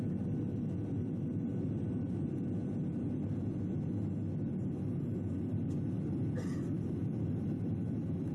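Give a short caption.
Steady engine and airflow noise inside the cabin of a Boeing 737-800 with CFM56-7B engines, descending on approach: an even, low rumble with a faint steady hum over it.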